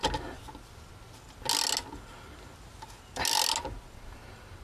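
Hand ratchet clicking in two short quick runs about a second and a half apart, as the handle is swung back between pulls on a tight U-bolt nut on a leaf-spring rear axle.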